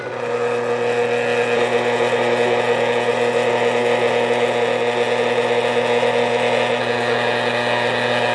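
Electric wet grinder's motor switched on, coming up to speed at once and running with a steady hum as its grinding wheel spins, loud and noisy.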